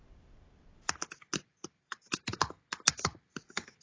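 A quick, irregular run of light, sharp clicks, starting about a second in and continuing to the end.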